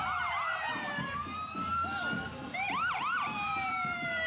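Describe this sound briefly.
Several emergency-vehicle sirens from passing fire department vehicles sound at once, their rising and falling wails and yelps overlapping.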